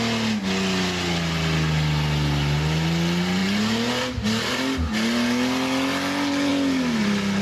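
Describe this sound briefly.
Car engine held at high revs for a long stretch, its pitch sagging and climbing back several times, with a few short sharp cracks, the way a car sounds doing a skid (burnout).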